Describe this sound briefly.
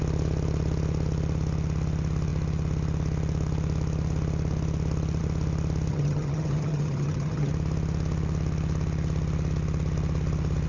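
Harley-Davidson Shovelhead V-twin engine running steadily.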